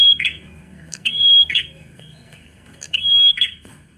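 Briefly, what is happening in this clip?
Caged prenjak songbird calling persistently.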